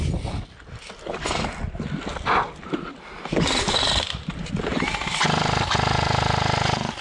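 Airsoft electric rifle firing fully automatic bursts, a fast mechanical buzz: one burst cuts off just after the start, and a longer burst of about a second and a half comes about five and a half seconds in.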